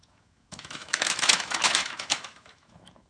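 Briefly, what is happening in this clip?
Plastic packaging wrap being cut and pulled off.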